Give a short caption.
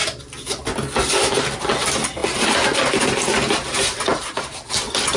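Cardboard box and packaging being handled: irregular rustling, scraping and light knocks.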